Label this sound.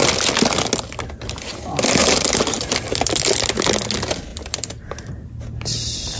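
cellophane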